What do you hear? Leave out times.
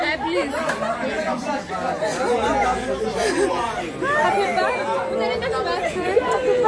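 Several people talking over one another at once: lively overlapping chatter from a group.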